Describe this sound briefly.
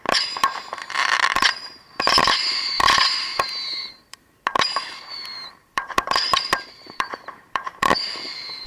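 Consumer fireworks fired close to the microphone: a rapid string of sharp bangs mixed with repeated whistles that fall slightly in pitch.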